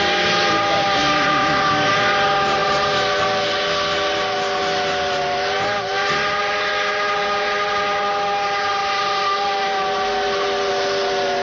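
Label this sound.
steam whistle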